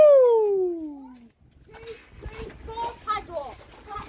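A man's loud, drawn-out "ohhh" that jumps up and then slides steadily down in pitch over about a second and a half, a groan of disappointment. Quieter, indistinct voices, children's among them, follow.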